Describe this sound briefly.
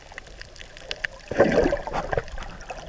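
Water heard through a submerged camera while snorkelling.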